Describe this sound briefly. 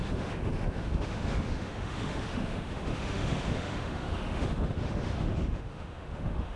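Wind buffeting the microphone, an uneven low rumble throughout.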